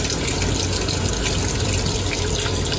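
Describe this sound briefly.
Panasonic NA-FD10X1HRM top-load washer in its final rinse. The pulsator churns the clothes through the water, which sloshes and swishes, with a steady trickle and splash of water pouring into the tub.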